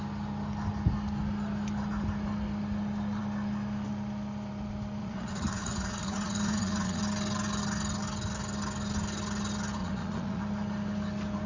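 Engine running steadily at idle, driving a squash harvest conveyor belt. A hiss joins about five seconds in and lasts about four seconds, and there is a single sharp knock just under a second in.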